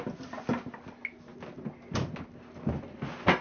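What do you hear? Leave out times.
Irregular knocks, bumps and scrapes of studio monitor speakers being handled and shifted on a wooden desk, with the desk itself being gripped and moved. A few sharper knocks stand out among the lighter handling noise.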